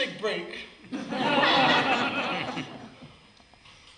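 A short wordless vocal exclamation, then about two seconds of many young voices laughing and squealing together: an audience of small children laughing.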